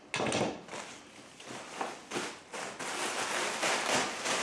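Thin plastic bag crinkling and rustling as it is handled and opened, in dense irregular crackles that start sharply and grow busier toward the end.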